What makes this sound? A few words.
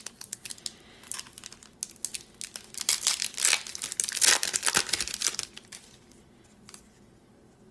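foil wrapper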